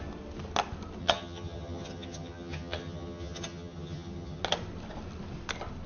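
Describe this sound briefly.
Clear plastic letter sheets and black plastic letters for a cinema light box handled and sorted, with irregular sharp clicks and taps as the pieces knock together and against the glass tabletop. A steady low hum runs underneath.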